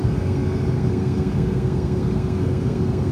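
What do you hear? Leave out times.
Cabin noise of an Embraer E190 airliner in flight: a steady low rumble of its turbofan engines and rushing air, with a constant hum riding on top.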